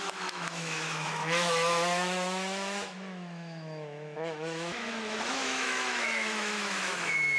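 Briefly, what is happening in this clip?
Citroën C2 R2 rally cars' four-cylinder engines revving hard as each car passes, the pitch climbing and dropping again and again with gear changes and lifts for the corners. Several cars in turn, with abrupt cuts between the passes.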